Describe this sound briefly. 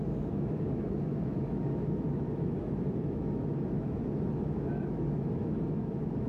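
Steady low rumble of cabin noise inside an MD-88 airliner in flight on approach: airflow around the fuselage and its rear-mounted Pratt & Whitney JT8D engines.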